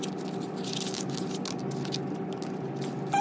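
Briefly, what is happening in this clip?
Album photobook pages being flipped through by hand: soft paper rustles and flicks over a steady low hum.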